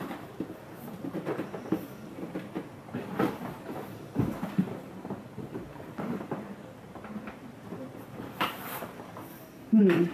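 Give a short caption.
Hard plastic clicking, knocking and rattling as the handle of an AEG CX7 cordless stick vacuum is worked against its main body.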